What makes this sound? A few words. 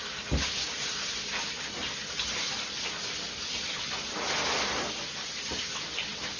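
running water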